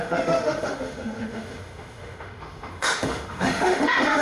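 A single sharp crack of an iron club striking a golf ball about three seconds in, with men chuckling and laughing before and after the shot.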